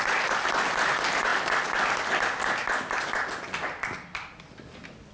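Audience applauding, with one set of louder, close claps at about four a second standing out over the crowd's clapping. The applause fades out about three and a half seconds in.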